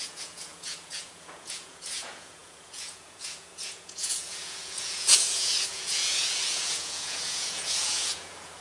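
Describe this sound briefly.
Aerosol glass and chrome cleaner sprayed onto a windshield.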